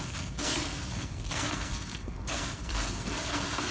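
A gloved hand stirring through charcoal ash and burnt charcoal pieces in a metal grill tray, rustling and scraping in several short strokes.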